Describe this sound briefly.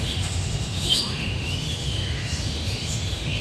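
Many small birds chirping and twittering in short high calls, over a low steady rumble.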